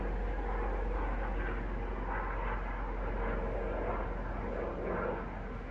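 Aerospatiale AS365 Dauphin twin-turbine helicopter flying overhead: a steady rotor and engine drone that swells slightly a few times.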